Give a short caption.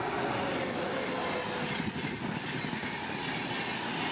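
An Uday Express double-decker passenger train hauled by a WAP-7 electric locomotive passes close at speed. It makes a continuous rush of wheel and rail noise.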